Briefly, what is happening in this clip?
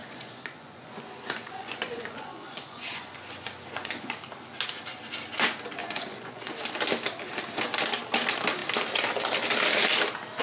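Clear plastic bag crinkling and crackling as it is slit open and pulled off a metal headphone amplifier, with scattered sharp ticks.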